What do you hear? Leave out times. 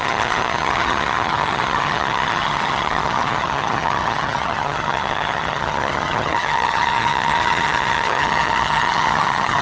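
Electric motor of an RC rock crawler whining as it drives, the pitch wavering a little with throttle, over a rough noisy background.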